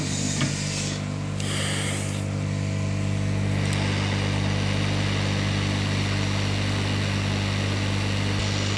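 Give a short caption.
Hot air rework station blowing: a steady motor hum under a rush of hot air, used to desolder a shorted, burnt MOSFET from a laptop motherboard.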